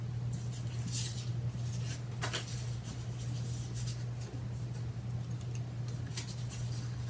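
Teflon bone folder rubbing along scored black paper, burnishing the folds: a series of short, dry scrapes spread irregularly, over a steady low hum.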